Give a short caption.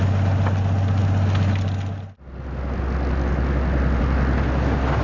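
Railway snow blower ploughing through deep drifts: a steady low engine drone under a constant hiss of thrown snow.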